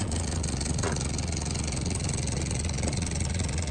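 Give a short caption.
Air-cooled flat-four engine of a 1960 VW Beetle, built out to 2332 cc, running on a steady idle.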